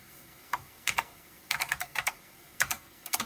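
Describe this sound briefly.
Typing on an Apple Extended Keyboard II with Alps key switches: irregular keystroke clicks in short runs.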